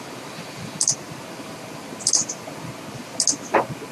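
Three quiet computer mouse clicks, a little over a second apart, each a quick double snap of the button pressed and released.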